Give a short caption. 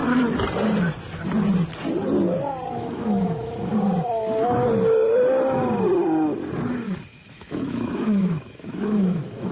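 Male lions roaring in a threat display.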